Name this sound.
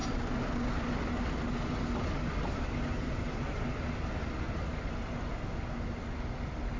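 diesel locomotive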